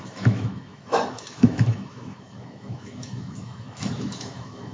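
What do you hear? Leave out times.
Scattered clicks of a computer mouse and keyboard keys, a few separate sharp taps spread irregularly.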